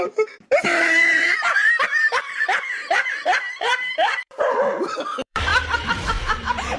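Laughter in rapid, rhythmic ha-ha bursts, then a woman laughing loudly from about five and a half seconds in.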